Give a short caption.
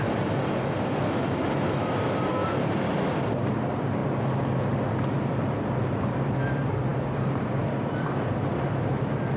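Steady industrial-plant machinery noise, a dense even din.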